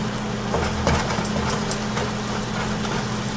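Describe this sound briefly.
A spatula scraping and tapping against a nonstick frying pan as sautéed cauliflower is stirred, a few separate scrapes spread through, over a steady low hum.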